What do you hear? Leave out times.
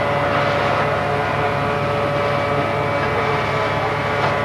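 Fire engines running steadily, a continuous engine drone with a fixed pitch.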